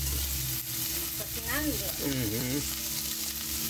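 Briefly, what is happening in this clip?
Food sizzling steadily in a pan over a wood fire, a continuous hiss with a low rumble beneath.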